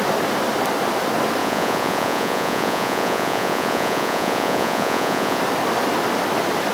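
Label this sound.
rapids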